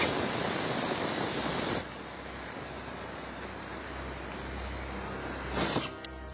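Aerosol spray can lit as a makeshift flamethrower: a sudden whoosh of flame and a loud hiss for about two seconds. Then a softer, steady rush of burning, a brief flare just before the end, and the fire noise cuts off.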